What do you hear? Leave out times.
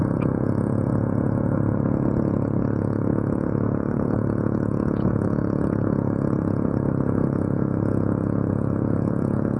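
Honda Revo 110 motorcycle's single-cylinder four-stroke engine running steadily at cruising speed.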